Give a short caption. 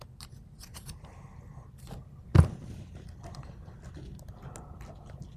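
Light metal clicks and knocks from hand tools and parts being handled on a Hardinge lathe cross slide, as an Allen key is brought to the handwheel collar's set screw.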